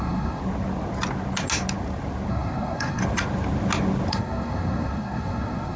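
Light clicks and taps from small plastic model-kit parts and tools being handled on a work surface. There are about seven sharp clicks over roughly three seconds, the loudest about one and a half seconds in, over a faint steady hum.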